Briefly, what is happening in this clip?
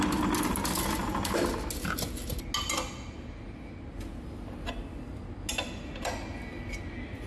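BM-63VE milling machine drilling the 19 mm oil-port hole through the wall of a honed steel tube: a steady spindle hum with cutting noise.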